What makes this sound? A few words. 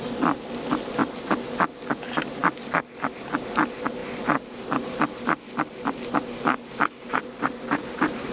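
guinea pig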